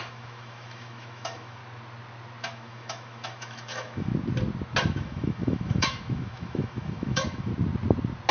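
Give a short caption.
Pliers and tie wire clicking and knocking against the plastic base of a bathroom scale as the wire is threaded and twisted.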